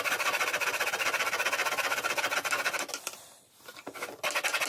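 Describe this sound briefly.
Fine-toothed hobby razor saw rasping through the centre section of an RC plane elevator in quick back-and-forth strokes.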